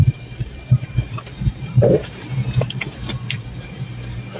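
Several soft thumps and clicks over a low steady hum.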